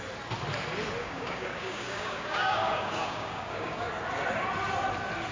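Ice hockey game sounds in an indoor rink: sharp clacks of sticks and puck over the hum of the arena, with players and spectators shouting, loudest about halfway through.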